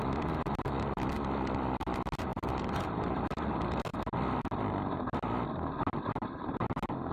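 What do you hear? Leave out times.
270 micro sprint's engine running, heard from an in-car camera on the car, under a constant loud rush of noise with rapid crackling throughout.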